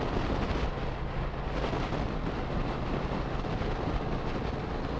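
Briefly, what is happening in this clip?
Triumph Speed Twin 1200's parallel-twin engine running steadily under way, with wind rushing over the microphone.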